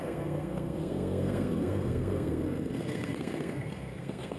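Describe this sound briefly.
BMB KF2 125 cc two-stroke kart engine running at low revs, its pitch rising and falling in short blips.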